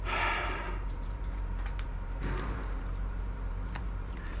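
Steady low hum of room ambience with a short rustle near the start, a fainter rustle past two seconds, and a few light clicks, as a leather wallet and card are handled.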